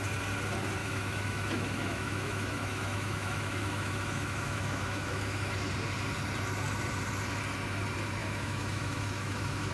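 A steady low motor hum, with a short knock just before the end.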